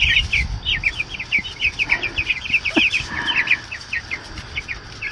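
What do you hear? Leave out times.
A flock of three-week-old meat chicks peeping.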